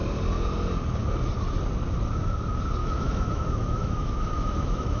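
Riding noise from a Bajaj Dominar 400 motorcycle under way: wind rush and engine rumble, with a steady high whine held throughout.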